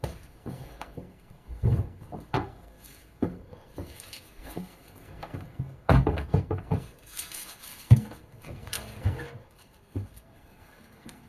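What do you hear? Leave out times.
Handling sounds at LG front-loading washing machines: an irregular run of knocks, clicks and clunks from doors and detergent drawers being moved, with several louder thuds spread through and softer rustling between.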